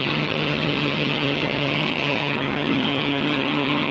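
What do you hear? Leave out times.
Kobelco excavator's diesel engine running steadily.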